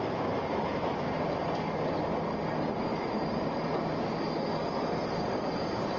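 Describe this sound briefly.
Railroad turntable turning with a steam locomotive aboard: a steady, loud grinding rumble of the bridge running around the pit.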